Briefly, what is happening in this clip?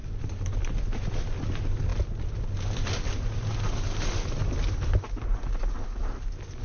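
Mountain bike rolling fast down a dirt forest trail: wind rumbling over the bike-mounted camera's microphone, with the bike rattling and clicking over bumps throughout.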